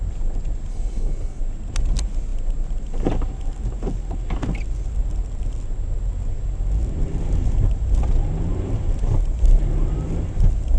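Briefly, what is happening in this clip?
Opel Kadett E Caravan driving slowly on snow and ice, heard from inside the cabin: a steady low engine and road rumble whose pitch rises and falls several times, with scattered knocks and jangling rattles from the car's interior.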